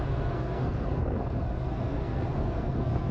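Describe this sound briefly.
Steady rush of wind over the microphone with road noise during a fast downhill ride, unbroken and heaviest in the low end.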